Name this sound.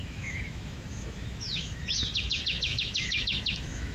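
bird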